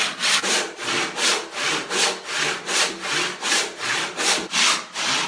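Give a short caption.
Hand resawing a walnut board with a large handsaw: steady, even back-and-forth saw strokes ripping down through the board's width to split it into two thin panels.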